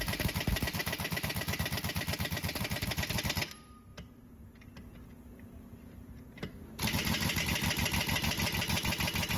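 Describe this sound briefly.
Large Chicago Pneumatic air impact wrench hammering on truck wheel lug nuts.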